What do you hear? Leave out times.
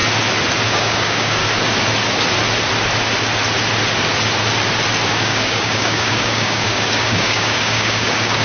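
Steady rain falling, an even hiss with scattered small drop ticks through it.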